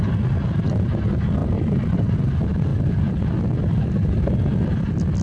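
Airbus A320neo jet airliner's engines at taxi idle: a steady low rumble.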